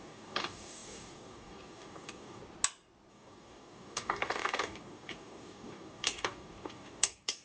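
Sharp clicks and light clattering of small hard objects handled on a workbench, coming in scattered bunches, including lamp switches clicking as the work lights are turned off.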